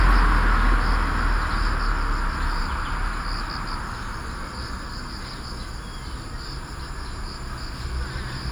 Bird call, Insect sounds, traffic sound, An old couple in the next little temple, Binaural recordings, Sony PCM D100+ Soundman OKM II
Miaoli County, Taiwan